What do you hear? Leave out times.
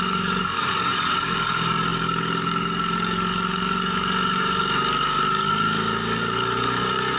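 Motorcycle engine running on the move.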